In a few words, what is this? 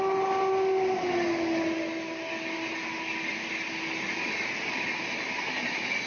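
passenger train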